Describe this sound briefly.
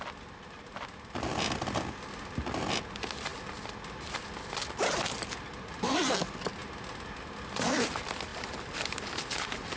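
A fabric laptop bag being unzipped and handled, and a laptop taken out and set on a desk: scattered zipping, rustling and scraping noises with a few light knocks, over a steady low hiss.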